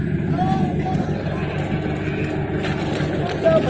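Diesel engine of a DEMU (diesel-electric multiple unit) train idling steadily at a standstill, with people's voices calling out over it.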